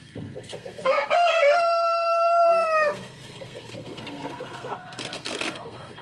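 A rooster crowing: one loud, long crow starting about a second in and falling off at its end, then a fainter crow from another bird near the end.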